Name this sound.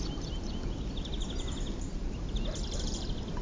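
fishing reel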